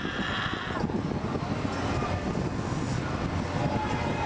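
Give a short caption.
Steady ride and ambient noise inside a moving Wonder Wheel swinging car.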